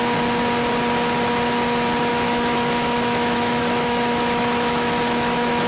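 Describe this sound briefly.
Steady hiss with four constant steady tones, unchanging throughout: the audio carried by an FPV video downlink from a Sky Surfer glider in flight.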